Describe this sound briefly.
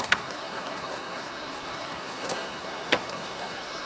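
Branches and twigs being handled, with a few sharp snaps and clicks.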